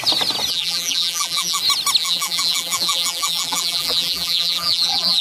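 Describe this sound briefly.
A group of baby chicks peeping continuously, many high, rapid cheeps overlapping. A fast, even clicking comes and goes in stretches.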